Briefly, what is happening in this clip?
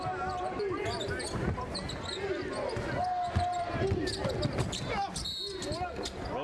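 Court sound of a college basketball game in a large arena: the ball bouncing on the hardwood, sneaker squeaks and players' and crowd voices.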